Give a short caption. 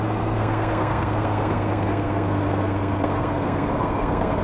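Car driving: steady road and engine noise, with a hum whose pitch slowly falls as the car slows down leaving the highway.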